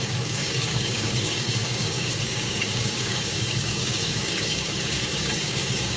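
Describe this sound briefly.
1976 Hoover 620 top-loading washing machine filling, water spraying steadily from the inlet into the tub on a mixed hot-and-cold fill.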